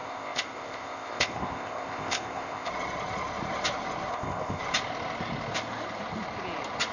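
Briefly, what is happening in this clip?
Wheel loader's diesel engine running as the machine works.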